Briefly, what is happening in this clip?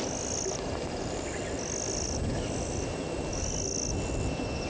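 Dusk bush chorus: a steady high insect trill.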